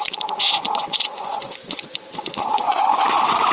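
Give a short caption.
Sound picked up by an underwater fishing camera on a deep-drop rig: scattered sharp clicks and knocks over a faint steady hum.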